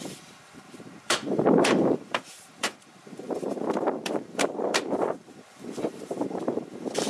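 Plastic seat-belt pillar trim cover being pushed and snapped back onto the car's door pillar: a series of sharp clicks and knocks, with plastic rubbing and scraping between them and the loudest knock about one and a half seconds in.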